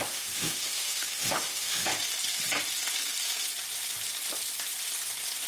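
Potatoes and onion frying in a pan with a steady sizzle, over which a kitchen knife knocks on a plastic cutting board at uneven intervals as an onion is diced.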